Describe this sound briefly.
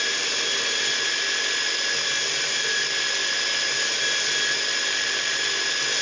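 An angle grinder grinding a metal piece clamped in a vise.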